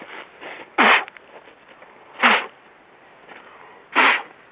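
Three short, sharp bursts of breath from a person, about a second and a half apart.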